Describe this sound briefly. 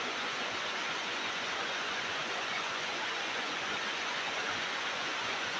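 Putna waterfall: water falling in a steady, unchanging rush, brightest in the hissy middle-to-upper range.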